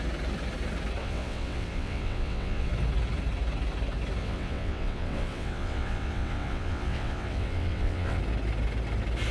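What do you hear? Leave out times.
TMT dump truck's diesel engine running steadily while its tipper bed is raised to tip out a load of sand.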